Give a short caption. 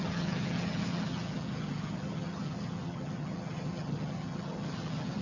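Speedboat engine running at a steady drone.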